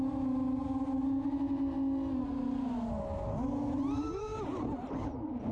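FPV quadcopter drone's electric motors and propellers whining steadily, the pitch sagging about halfway through, then swooping up and down as the throttle is worked.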